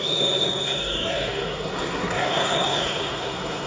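Two high, shrill whistles ring out in a sports hall over voices calling out. The first lasts about a second and dips in pitch at its end; the second, shorter one comes near three seconds in.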